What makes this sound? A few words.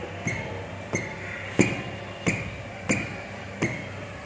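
clicks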